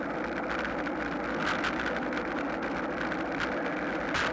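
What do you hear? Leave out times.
Steady wind and road rush picked up by a camera mounted on a road bicycle riding at speed, with a few sharp clicks or knocks scattered through it.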